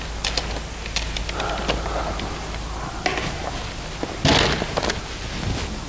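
Scattered light clicks and taps, with a louder cluster of knocks about four and a half seconds in, from a cricket batter moving about the crease with bat and pads as he takes guard.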